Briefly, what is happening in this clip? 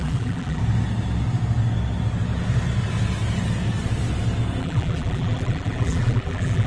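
Liebherr R 9350 mining excavator running, a steady low machine hum heard from its upper deck. A few sharp knocks stand out.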